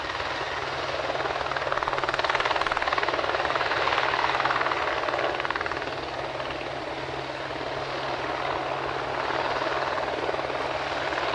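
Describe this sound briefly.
Aerospatiale AS355F-2 twin-turbine helicopter hovering low, its turbines and main rotor running steadily with a fast rotor beat.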